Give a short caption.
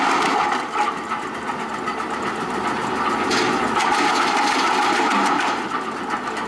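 Tractor-PTO-driven roller wood chipper running and chewing through branches and logs fed into its hopper. The level rises and falls several times over the stretch.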